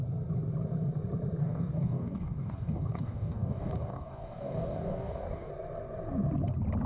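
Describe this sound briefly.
Muffled underwater rushing and rumble heard through a camera housing.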